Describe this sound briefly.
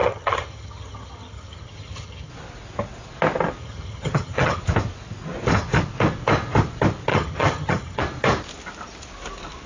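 A cleaver chopping food on a cutting board.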